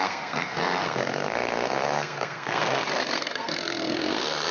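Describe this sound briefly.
Dirt bike engines running loud.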